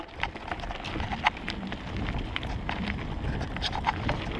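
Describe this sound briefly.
Mountain bike riding down a dirt trail: tyres running over dirt and the bike rattling and clattering over bumps, with wind rushing on the microphone.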